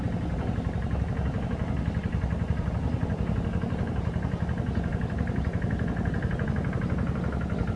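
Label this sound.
engine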